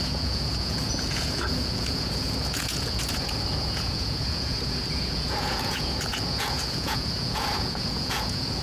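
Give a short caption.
Steady high-pitched drone of insects, with scattered short rustles and crackles of dry leaf litter being disturbed by hands digging on the forest floor.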